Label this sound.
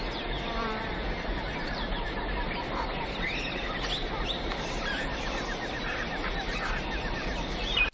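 nature ambience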